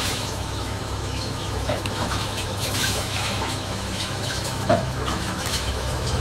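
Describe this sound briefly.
Soft rustling of paper and string as string is drawn through holes in paper flower cutouts, with a few light clicks, over a steady low hum.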